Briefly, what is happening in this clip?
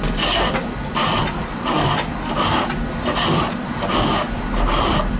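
Turning tool cutting green silver birch on a foot-powered pole lathe.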